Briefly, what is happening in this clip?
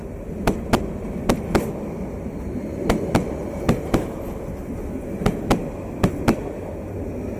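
Passenger coaches of a departing express train rolling past close by.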